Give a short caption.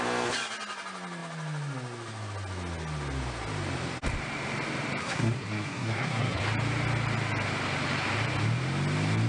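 A VW Golf R MK7's turbocharged 2.0-litre four-cylinder engine, with a hybrid turbo, catless downpipe and resonator delete, being run through repeated revving pulls on a hub dyno.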